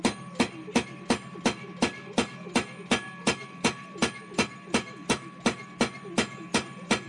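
Forging hammer blows on steel, very evenly spaced at about three a second, each strike with a short metallic ring, over a steady low hum.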